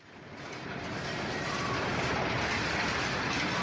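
Dense, steady mechanical noise of heavy machinery, fading in over about the first second.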